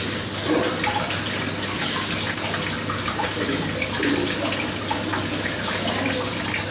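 A steady hiss of kitchen background noise with a few faint soft knocks and clicks.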